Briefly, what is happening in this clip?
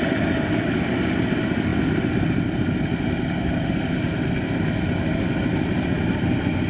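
Single-cylinder diesel engine of a two-wheel power tiller running steadily under load as it pulls a loaded trailer through mud.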